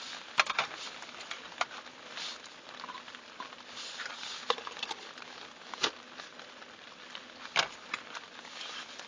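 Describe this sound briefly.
Steady rain pattering, with scattered sharp clicks and knocks from camp gear being handled.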